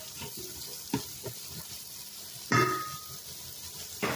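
Diced onions sizzling in butter in a rice cooker's inner pot, with a plastic rice paddle stirring and scraping against the pot. Several light knocks of the paddle on the pot, the loudest a sharp knock with a brief ring a little past halfway.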